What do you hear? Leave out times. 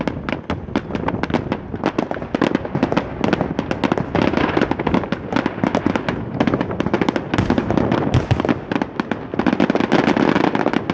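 Aerial fireworks display.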